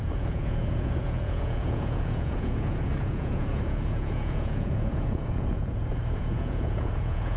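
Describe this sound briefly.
Off-road buggy engine running while driving a dirt track.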